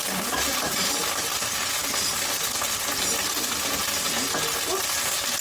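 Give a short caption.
Thin slices of beef frying in hot oil in a pan: a steady sizzle with scattered crackles and pops.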